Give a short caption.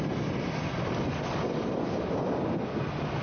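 Airliner jet engines at takeoff power as an Airbus A330 accelerates down the runway.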